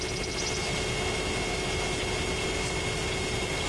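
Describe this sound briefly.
Open-air ambience.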